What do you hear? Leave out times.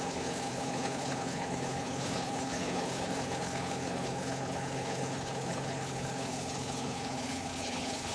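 Piper Arrow's piston engine and propeller running steadily, heard inside the cockpit. The engine tone changes abruptly several times.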